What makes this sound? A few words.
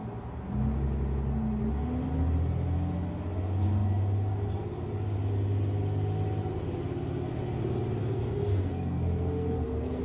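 bus engine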